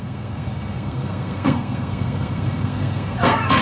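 Steady low background rumble of a kitchen, with a short knock about one and a half seconds in and a brief clatter near the end.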